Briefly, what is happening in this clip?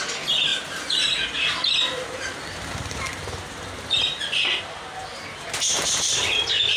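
Budgerigars chirping and chattering in short, irregular bursts.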